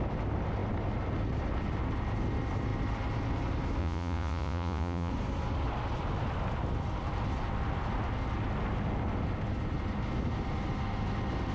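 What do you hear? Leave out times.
Wind rushing over the microphone of a moving motorcycle, with the engine running steadily underneath.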